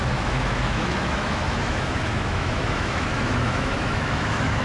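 Steady road traffic noise with a low, droning hum underneath.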